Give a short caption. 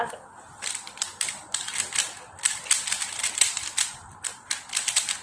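QiYi Thunderclap V3 M magnetic 3x3 speed cube being turned fast by hand.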